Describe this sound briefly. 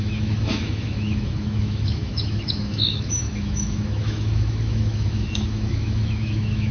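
Outdoor ambience: a steady low mechanical hum throughout.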